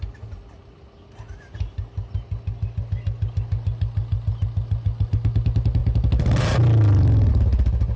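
Royal Enfield Classic single-cylinder engine idling with an even, low thump that grows louder, then blipped twice near the end, revs rising and falling.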